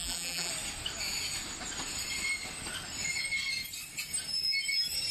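A train running along the track, its steel wheels squealing on the rails now and then over a steady rumble and clatter of the carriages, the squeals coming more often in the second half.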